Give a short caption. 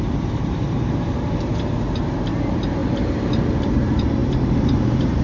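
Semi-truck's diesel engine running under load inside the cab as the tractor-trailer climbs an on-ramp, with a steady low hum and road noise.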